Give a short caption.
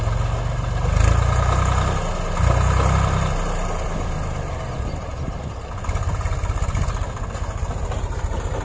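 Farm tractor's diesel engine running steadily as it pulls a rotary tiller through the soil.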